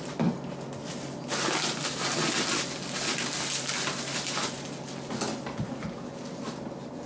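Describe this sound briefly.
Bubble wrap and plastic packaging crinkling in bursts as a battery pack is unwrapped by hand.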